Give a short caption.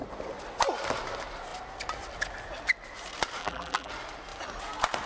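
Badminton rally: sharp racket hits on the shuttlecock and squeaking court shoes, with arena crowd noise underneath.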